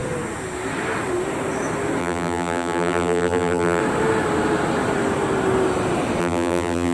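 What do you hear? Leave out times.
Peterbilt 520 McNeilus ZR side-loader garbage truck approaching.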